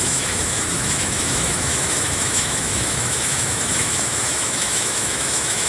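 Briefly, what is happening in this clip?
Heavy rain pouring steadily, a dense even hiss of drops.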